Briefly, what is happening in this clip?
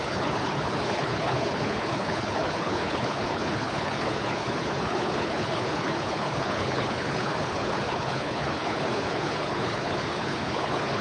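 River water flowing steadily, an even rushing noise with no breaks.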